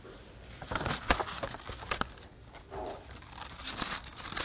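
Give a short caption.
Paper card rustling as it is handled, with a few sharp knocks.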